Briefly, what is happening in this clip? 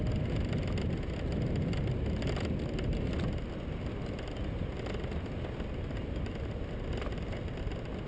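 Steady low rush of wind on the microphone and rumble of tyres rolling on asphalt from a camera riding along the road, with scattered small clicks and rattles.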